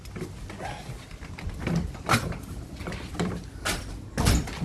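Scattered knocks and clicks of dogs coming in through a house door onto a hardwood floor, with two louder thumps, one just over two seconds in and one about four and a half seconds in.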